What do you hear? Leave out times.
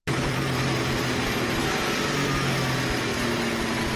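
Mercedes Formula 1 car's turbocharged V6, heard from the onboard camera, running in first gear along the pit lane with its pit-speed limiter not engaged.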